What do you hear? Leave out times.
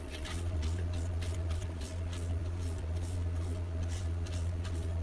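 Folded paper towel rubbing silver polish up and down a 1095 carbon steel knife blade.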